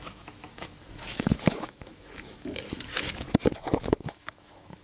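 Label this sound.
handling noise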